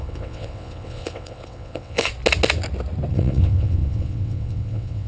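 Airsoft pistol (Tokyo Marui Glock 17) fired three times in quick succession: three sharp cracks about a quarter second apart, about two seconds in. A steady low rumble follows.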